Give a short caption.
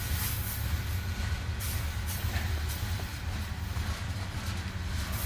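Freight train's container-laden flatcars rolling past: a steady low rumble of steel wheels on rail.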